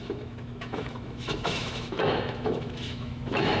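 A step pad being pressed and slid into place on top of a nerf step bar: light clicks and knocks, with louder scraping knocks about two seconds in and again near the end.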